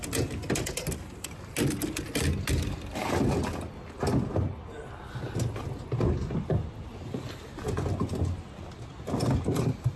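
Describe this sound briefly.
A ratchet strap being worked and tightened, its metal ratchet clicking and clunking in repeated bursts.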